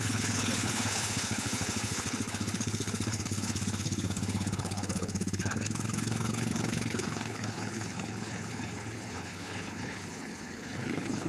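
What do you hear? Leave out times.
Yamaha Grizzly 700 ATV's single-cylinder four-stroke engine running under throttle as it wades through deep water.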